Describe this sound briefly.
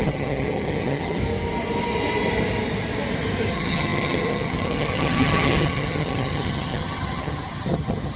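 A c2c Class 357 Electrostar electric multiple unit accelerating past along the platform: a dense rumble of wheels on rail, with a whine from its traction motors that rises steadily in pitch as it gathers speed.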